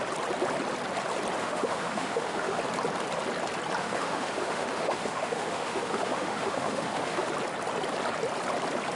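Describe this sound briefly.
Steady sound of a flowing stream: an even rush of running water with small irregular peaks.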